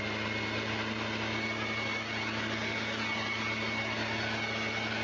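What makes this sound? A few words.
leaf blower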